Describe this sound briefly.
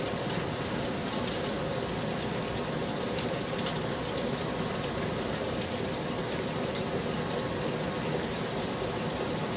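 Thunderstorm rain falling steadily, an even hiss with a few sharper drops striking close by.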